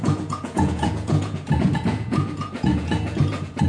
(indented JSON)
{
  "title": "Maximilian Park, Hamm, Germany - Samba drums in the park",
  "date": "2020-09-06 16:00:00",
  "description": "Samba grooves beim Eine-Welt-und-Umwelttag mit Sambanda Girassol.\nmehr Aufnahmen und ein Interview hier:",
  "latitude": "51.68",
  "longitude": "7.88",
  "altitude": "66",
  "timezone": "Europe/Berlin"
}